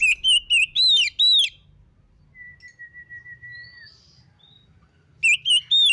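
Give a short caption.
Oriental magpie-robin (kacer) singing.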